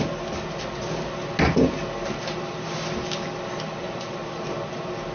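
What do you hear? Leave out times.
Wooden bee-frame bars knocking against a wooden workbench as they are set down and picked up.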